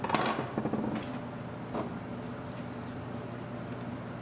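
Metal parts and hand tools clanking and knocking against the overdrive housing and workbench: a cluster of sharp metallic knocks with a short ring about half a second in, then lighter taps around one and two seconds, over a steady low hum.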